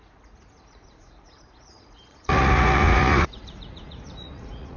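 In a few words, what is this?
outdoor ambience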